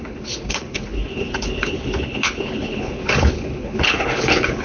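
Scattered small clicks and taps of a laptop motherboard and its cable connectors being handled and fitted in the laptop's bottom case, with a faint steady high tone for about two seconds near the start.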